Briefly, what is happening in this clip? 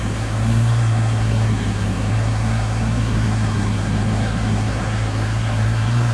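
Zenvo TSR-S's twin-supercharged V8 idling steadily, with a few light throttle blips that briefly raise its pitch.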